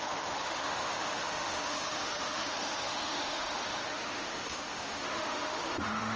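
Vacuum cleaner running steadily as it works over a rug, with a sharp click about halfway through. Near the end a knock sounds and a steady low hum comes in over the vacuum.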